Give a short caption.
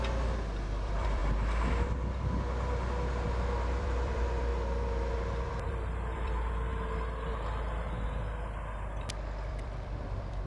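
Massey Ferguson 1135's Perkins six-cylinder 5.8-litre turbo diesel running steadily as the tractor drives off, turns and comes back at low speed.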